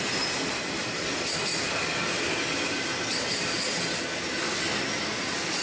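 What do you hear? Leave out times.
Intermodal freight train's cars rolling past: a steady rumble and rattle of wheels on rail.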